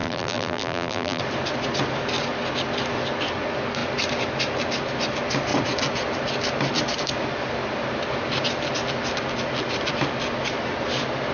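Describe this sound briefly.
Hobby knife blade cutting through foam board: a continuous run of small, irregular scratching clicks as the blade is drawn through the board's paper face and foam core.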